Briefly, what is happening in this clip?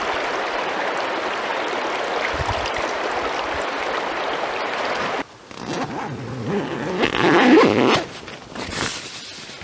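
Steady rushing of a river, with a few faint low thumps.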